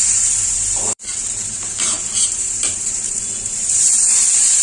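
Pancake batter sizzling in hot oil on a tawa while a metal spatula spreads it, with a few light scrapes of the spatula. The sound cuts out for an instant about a second in.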